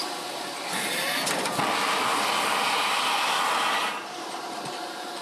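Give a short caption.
Running noise of a steam-hauled railway carriage in motion, a steady sound of wheels on rails with a few brief wheel squeals.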